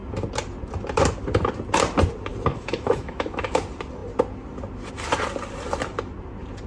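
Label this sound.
coffee machine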